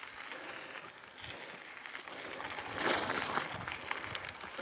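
Mountain bike riding noise: tyres rolling over a leaf-covered dirt trail, with a louder rush about three seconds in and a few sharp ticks shortly after.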